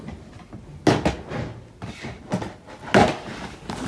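Jute tote bag full of books being handled and opened, the books shifting inside: low rustling with a sharp knock about a second in and a louder knock a little after three seconds.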